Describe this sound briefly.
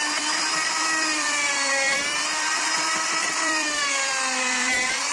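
Endico electric plunge router running under load as its bit cuts into a wooden beam.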